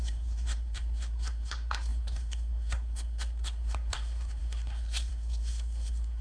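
Foam ink blending tool brushed along the edges of a small piece of paper card: many quick, scratchy strokes, over a steady low hum.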